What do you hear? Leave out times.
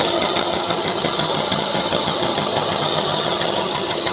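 Monet-Goyon Starlett 98 moped's small two-stroke engine running steadily at idle, with a fast even beat.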